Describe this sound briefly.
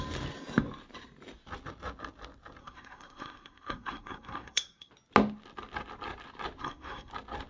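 A pizza wheel rolling and crunching through a baked flatbread crust on a wooden cutting board: a long run of quick, irregular crackling clicks.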